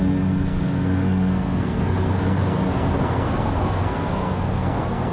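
A car passing on the road: tyre and engine noise swells to its loudest about three and a half seconds in, then eases, over a low steady hum.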